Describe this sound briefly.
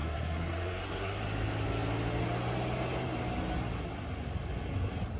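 Four-wheel-drive diesel rough-terrain forklift driving and manoeuvring, its diesel engine revving up and falling back again and again.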